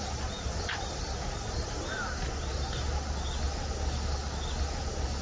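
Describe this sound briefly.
Outdoor park ambience: insects droning steadily high up over a low rumble.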